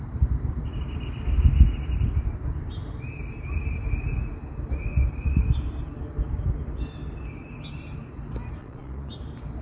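Birds chirping and trilling in short repeated calls, over a steady low rumble.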